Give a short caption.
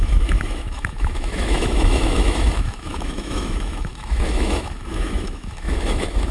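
Snowboard sliding and carving down hard-packed snow.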